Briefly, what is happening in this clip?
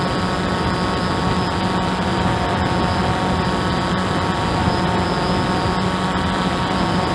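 Hubsan 109 quadcopter's motors and propellers whining steadily, heard from its onboard camera as a stack of even tones.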